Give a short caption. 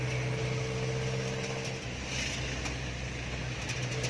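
A jeepney's diesel engine running steadily under way, with a strong low hum and scattered rattling clicks.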